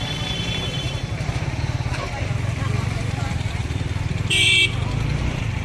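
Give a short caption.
Vehicle horns on a crowded road.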